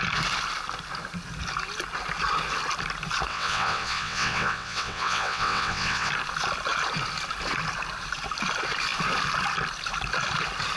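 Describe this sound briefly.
Water rushing and splashing past a camera held just above the surface while the rider is towed on a wakeboard, with wind on the microphone.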